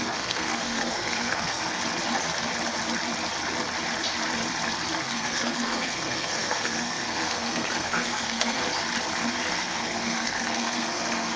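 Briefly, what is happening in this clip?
A pot of laing, taro leaves and dried fish in coconut milk, boiling hard with a steady bubbling and fine popping.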